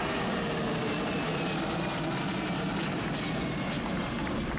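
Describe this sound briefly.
Boeing C-17A Globemaster III's four Pratt & Whitney F117 turbofan engines running loud in a low flypast.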